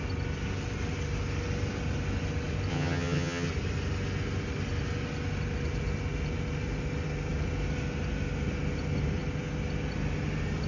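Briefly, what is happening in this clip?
Motor vehicle engine running steadily, with a continuous low hum and road noise.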